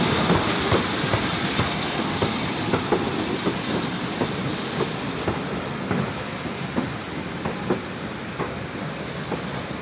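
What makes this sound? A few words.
steam train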